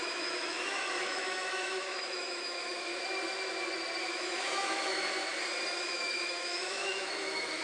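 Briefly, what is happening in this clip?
Small quadcopter drone's electric motors and propellers whining in flight, the pitch wavering up and down with the throttle.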